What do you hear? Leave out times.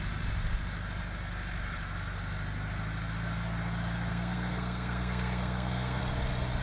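Engine of a tracked rice harvester, converted to haul sacks of rice, running under load as it crawls through mud. Its pitch dips and rises a few times, with an occasional knock.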